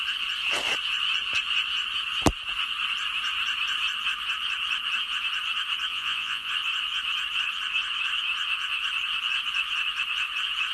Soundscapes > Nature
Frogs by night in summer. Ansan-si, South Korea. Recorded with an Iphone 6s
croaking, frog, pond